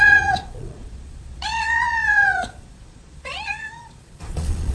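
Cat meowing three times, the middle meow longest and falling in pitch at its end, with a short rustle near the end.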